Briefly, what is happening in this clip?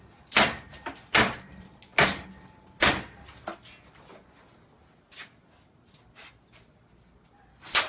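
A machete-style blade chopping hard into something.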